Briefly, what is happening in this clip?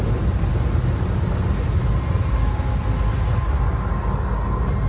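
Loud, steady, bass-heavy rumble from an arena sound system playing the soundtrack of a pregame projection show, filling the hall.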